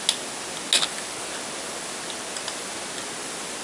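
A few sharp clicks of computer keyboard keys in the first second, the loudest about a second in, then only faint steady hiss.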